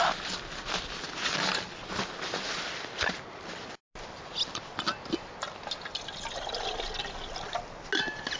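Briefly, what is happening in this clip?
Water being poured into a cooking pot, with scattered clinks and knocks.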